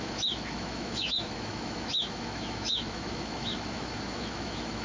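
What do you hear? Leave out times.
Short, high bird chirps from small birds feeding at scattered seed.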